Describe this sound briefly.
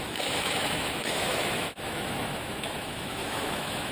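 Ice hockey skates scraping and carving on the ice around the goal, with scattered sharp clacks of sticks and puck.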